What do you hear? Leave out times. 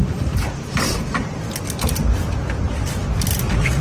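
Hand ratchet wrench clicking in short, irregular runs while working bolts on a car's rear shock absorber.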